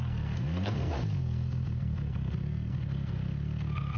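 Race UTV's engine revving up and down as the machine rolls over, with a clatter and scraping of the cage and body against the ground about a second in.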